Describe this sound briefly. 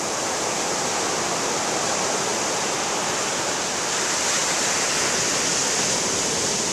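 Ocean surf breaking and washing up a sandy beach.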